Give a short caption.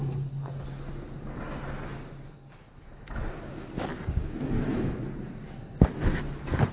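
Irregular knocks, bumps and scraping of a person clambering through a cramped space over metal mesh and timber.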